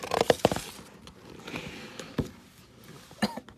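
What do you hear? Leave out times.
A hardcover picture book's page being handled and turned by hand.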